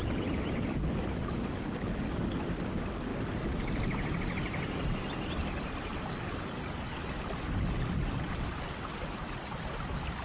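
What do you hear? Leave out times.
Steady hiss of rain and falling water.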